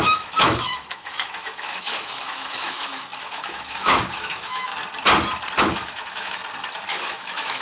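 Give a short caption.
Wooden handloom being worked.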